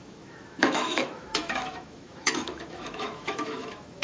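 Metal spatula stirring and scraping in a stainless steel frying pan of thin sauce: a run of uneven clinks and scrapes, each with a short metallic ring.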